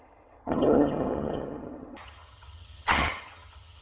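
An electric RC monster truck's motor and drivetrain spin up briefly as the throttle is pulled, then wind down over about a second and a half. A short sharp sound follows about three seconds in.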